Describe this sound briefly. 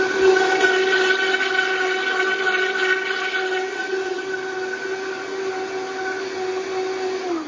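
Vitamix blender motor blending cashews and water into a creamy ranch dressing.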